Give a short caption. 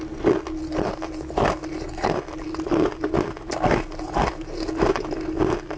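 Close-up biting and crunching of hard pieces of coloured ice, a dense run of sharp cracks and crunches, over a steady hum.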